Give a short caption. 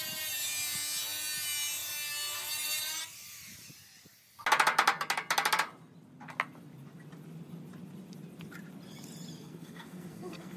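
Angle grinder with a cutting disc cutting sheet steel in several separate runs, its whine rising and falling in pitch as it spins up, bites into the metal and winds down.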